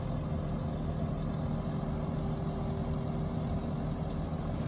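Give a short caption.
Heavy diesel truck engines running steadily.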